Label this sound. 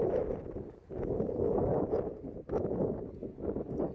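microphone wind noise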